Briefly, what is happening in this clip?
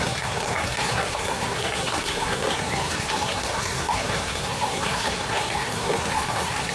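Creek water flowing and trickling over rocks, a steady, even rush.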